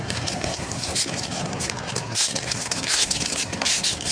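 Plastic foil wrapper of a trading-card pack crinkling and tearing as it is opened: a dense crackle of sharp rustles that comes in louder spells.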